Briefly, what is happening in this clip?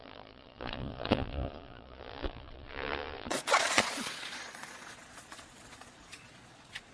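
Skateboard wheels rolling and rumbling on pavement, with sharp knocks and clacks now and then.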